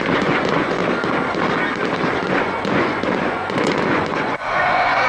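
Aerial fireworks display bursting and crackling in a dense, continuous stream of rapid bangs and crackles. The crackling cuts off abruptly about four and a half seconds in, and a different sound with sustained pitched tones takes over.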